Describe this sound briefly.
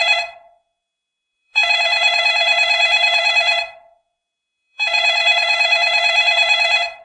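Telephone ringing.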